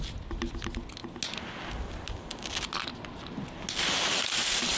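Scattered clicks as a lighter is handled. About four seconds in there is a sharp click, then a loud, steady hiss starts as the lighter flame lights a piece of Flying Fish crackling fuse and the fuse catches.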